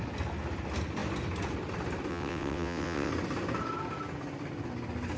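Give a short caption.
Powertrac Euro 50 tractor's diesel engine running steadily as the tractor drives past.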